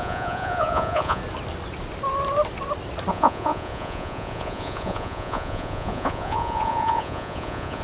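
Chickens giving a few short, drawn-out calls: one near the start, one about two seconds in and one around seven seconds in. Under them runs a steady high insect drone.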